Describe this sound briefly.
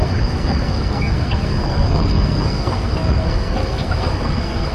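Outdoor wetland sound: scattered distant bird calls over a steady low rumble and a steady thin high-pitched tone.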